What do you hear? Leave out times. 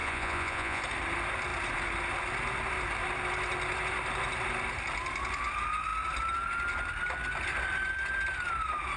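Off-road race truck's engine under hard throttle.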